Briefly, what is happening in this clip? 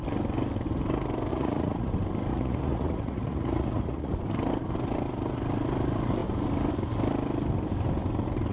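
Off-road motorcycle engine running under way on a dirt trail, heard from on board the bike, with the revs rising and falling as the rider works the throttle.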